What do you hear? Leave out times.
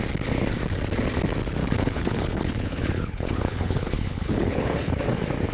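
Honda Africa Twin DCT's parallel-twin engine revving hard as the rear wheel spins through a muddy puddle in a slide turn, throwing up water.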